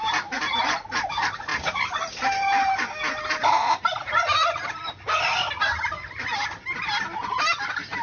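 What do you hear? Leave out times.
A mixed flock of chickens and turkeys calling at once: constant clucking and squawking, with roosters crowing.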